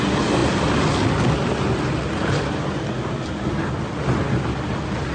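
Industrial tyre shredder working through big agricultural tyres, with its machinery running steadily: a low engine drone under loud, even mechanical noise.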